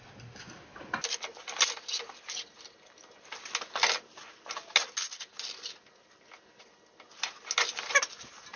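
Hand-lever bench shear cutting sheet steel: three bursts of sharp metallic clicks and clanks as the lever is worked and the blade goes through the plate.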